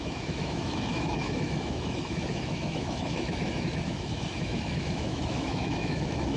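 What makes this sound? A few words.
diesel train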